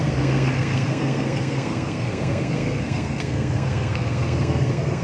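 A steady low motor hum with a constant background noise, and a few faint clicks midway.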